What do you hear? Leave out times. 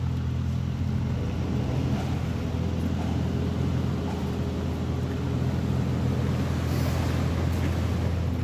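Large machine's engine running steadily, a low even drone, as it pulls the fabric roof cover over the arena's arched frame on long lines.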